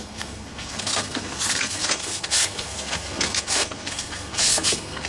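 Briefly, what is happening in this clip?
Paper banknotes rustling and crinkling as they are handed across a counter and counted: a string of short, irregular crackles.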